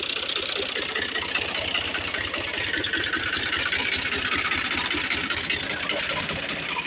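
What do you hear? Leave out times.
Al-Ghazi 480S 55 hp tractor's diesel engine idling steadily, with a rapid, even clatter.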